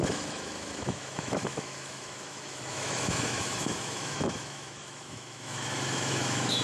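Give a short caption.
Motorbike engine running under way, with steady road and wind noise.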